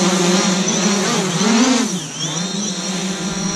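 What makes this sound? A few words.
drone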